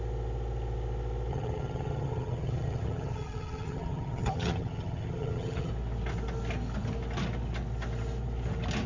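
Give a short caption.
Kubota KH60 mini excavator's diesel engine running steadily under load, with a whine that comes and goes and shifts slightly in pitch as the hydraulics are worked.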